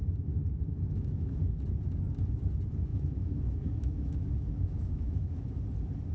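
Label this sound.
airliner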